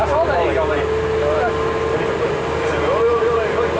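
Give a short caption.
Engine and drivetrain of a single-deck bus, heard from inside the passenger saloon while underway, with a steady whine that rises slowly in pitch as the bus gathers speed over a low engine rumble. Passengers talk in the background.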